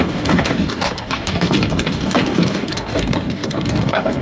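Irregular sharp taps and slaps, a few each second, over a steady wash of wind and sea noise: freshly caught mackerel flapping against the fibreglass boat while being unhooked.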